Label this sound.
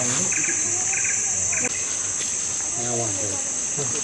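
insects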